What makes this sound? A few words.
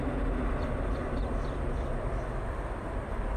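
jet aircraft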